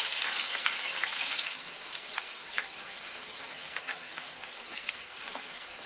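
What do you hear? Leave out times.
Green capsicum strips deep-frying in hot oil in a pan.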